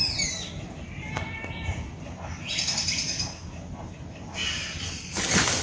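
Birds chirping and calling in short high phrases, some falling in pitch, over a faint outdoor background; a louder rustle about five and a half seconds in and a low thump near the end.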